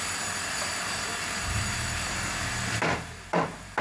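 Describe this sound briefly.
Sharp knocks and clatter of wood and tools being handled on a building site.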